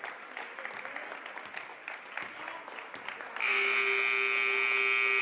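Basketball scoreboard buzzer sounding one loud, steady buzz that starts about three and a half seconds in and lasts about two seconds. Before it, irregular short knocks of play on a gym court.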